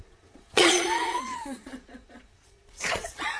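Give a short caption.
A dog yelping in short calls.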